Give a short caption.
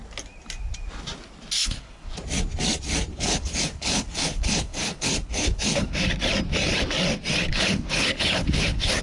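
Cordless drill boring a hole through a wooden timber-frame beam with a long drill bit.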